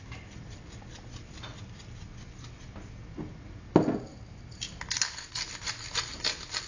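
A single sharp knock just past halfway, then a seasoning shaker bottle shaken quickly over a bowl of boiled potatoes, its grains rattling in a fast, even run of clicks.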